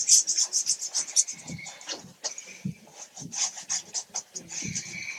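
Paintbrush dabbing and dragging acrylic paint across a canvas in many quick, irregular strokes, each a faint rasp, with a few soft knocks.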